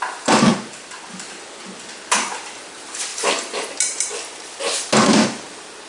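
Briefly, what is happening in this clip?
Rusty metal headphone made from two old loudspeakers knocking and clattering against a wooden tabletop as it is handled and set down.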